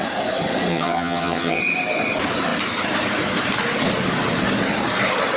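Youth ice hockey play: a steady scraping of skates on the ice, with scattered sharp clacks of sticks and puck.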